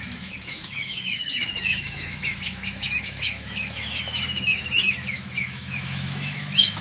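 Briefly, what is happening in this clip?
A flock of young ducks peeping: a dense, continuous chatter of short high peeps.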